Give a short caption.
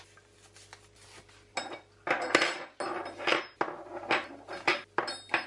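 Metal cabinet bar handles clinking against one another and the worktop as they are unwrapped and set down, with plastic packaging rustling.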